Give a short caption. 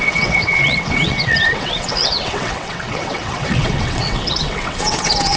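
Wild birds calling: scattered short high chirps and falling whistles.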